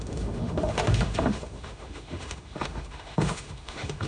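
An over-excited puppy's short yips and whines, with paws pattering and scuffling on wooden deck boards; irregular short sounds, the loudest about a second in.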